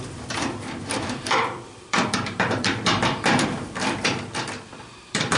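Irregular clicks, taps and scrapes of a screwdriver loosening the terminal-block screws on an electric dryer, with the three-prong power cord handled against the sheet-metal back panel.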